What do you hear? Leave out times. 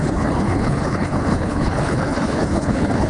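Empty double-stack container well cars of a freight train rolling past close by: the steady, loud noise of steel wheels running on the rails.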